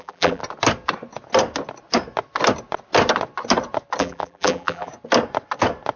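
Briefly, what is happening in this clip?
Hammer blows on the steel steering shaft of a 1996 Ford Mustang, driving the tight-fitting replacement shaft into place.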